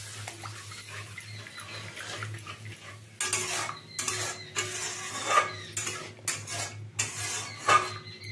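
Flat metal spatula scraping and knocking against a metal kadai while stirring a watery masala gravy, over a faint sizzle. The scrapes start about three seconds in and come irregularly, with two louder knocks near the middle and near the end.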